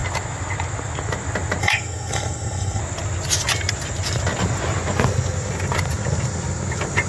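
A single sharp plastic click about two seconds in as a wiring-harness connector is snapped onto a GM V8 knock sensor. Otherwise very quiet, with a few faint handling clicks.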